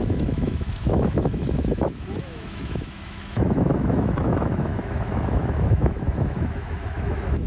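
Wind buffeting the microphone over a low, steady rumble from the harbour, with short fragments of distant voices; the sound changes abruptly about three and a half seconds in.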